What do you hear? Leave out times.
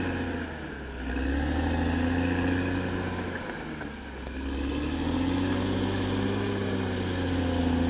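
Caterpillar D6R XL bulldozer's diesel engine working under load.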